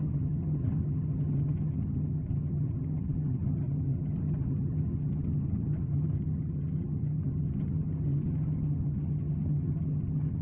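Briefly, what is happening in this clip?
Cabin noise of a Boeing 777-200 climbing out just after takeoff: the jet engines at climb thrust and the rush of air, a loud, steady, low rumble.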